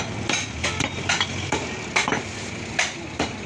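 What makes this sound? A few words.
butcher knife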